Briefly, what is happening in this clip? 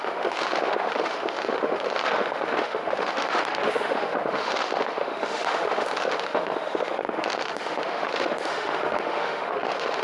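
Many fireworks and firecrackers going off at once in a dense, continuous crackle of pops and bangs, with a few faint whistles among them.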